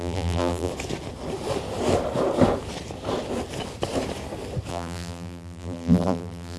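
Nylon camera waist pack being handled and packed: irregular rustling and scraping of fabric, with scattered small clicks.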